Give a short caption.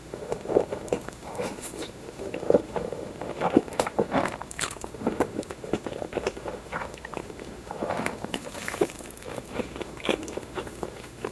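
Tomato cream spaghetti being eaten close to the microphone: noodles slurped into the mouth and chewed, with many irregular wet clicks and smacks.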